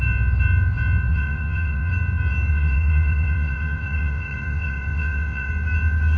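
Railroad grade-crossing bell ringing steadily over a low rumble, as the crossing gates lift at the end of the warning cycle.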